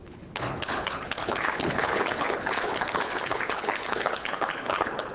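Audience applauding, starting suddenly about half a second in and dying away near the end.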